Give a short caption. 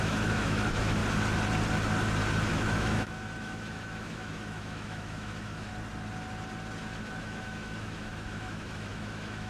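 Steady mechanical hum with a steady high-pitched whine over it, stepping abruptly louder and quieter several times.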